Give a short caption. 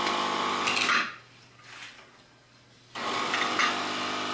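Jura Impressa S95 fully automatic coffee machine making a coffee: a steady motor run.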